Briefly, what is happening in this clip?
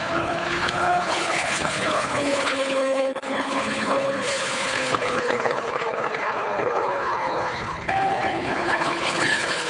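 Endurance race cars passing one after another, their engines loud, the notes repeatedly climbing and dropping in pitch as they accelerate, shift and go by.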